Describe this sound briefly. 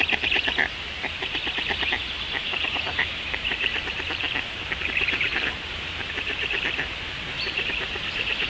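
Black stork chicks calling in the nest.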